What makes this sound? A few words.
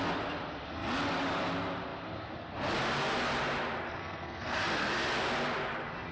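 monster truck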